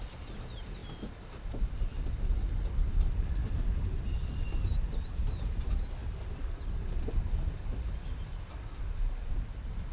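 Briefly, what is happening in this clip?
Adana pigeons cooing over a steady low rumble.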